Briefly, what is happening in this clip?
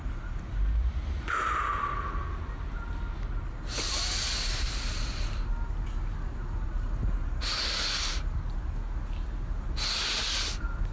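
Sparse sound-design track of breath-like gasps and hisses, whooshes and a few sharp clicks at irregular intervals.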